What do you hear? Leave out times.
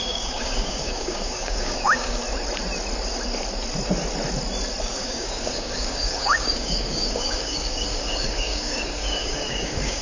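Steady insect chorus, a fast, even pulsing trill that continues throughout. Over it come a few whistled calls.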